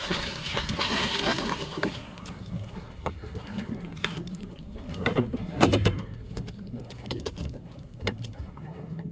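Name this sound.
fish splashing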